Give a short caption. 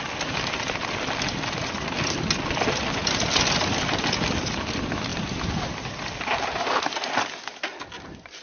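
CTM Ridge Xpert mountain bike rolling fast over a dirt trail: a steady rush of tyre and wind noise with constant rattling and sharp clicks and knocks from the bike over bumps.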